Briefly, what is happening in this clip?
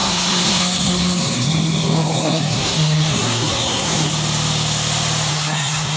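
An old work truck driving past with a faulty exhaust that needs fixing.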